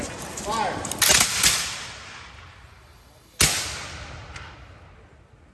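Ceremonial muskets firing a salute volley: two sharp reports close together about a second in, then a single louder report a couple of seconds later, each followed by an echo dying away.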